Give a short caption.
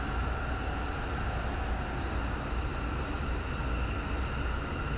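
Inside a JR Musashino Line commuter train running at speed: a steady rumble of wheels and running gear.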